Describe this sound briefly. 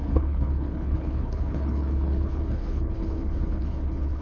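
A vehicle's engine running steadily, heard from inside the cab as a deep, even rumble with a steady hum over it.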